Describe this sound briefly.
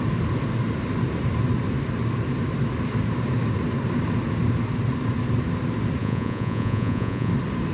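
Steady road noise of a car driving through a road tunnel, heard from inside the cabin: a constant low drone of tyres and engine.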